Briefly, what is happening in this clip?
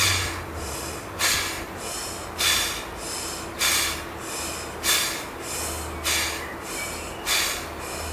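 A man breathing in and out hard through the side of his mouth, puffing one cheek, in a steady quick rhythm of short breaths.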